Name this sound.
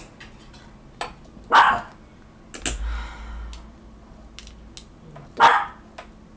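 dog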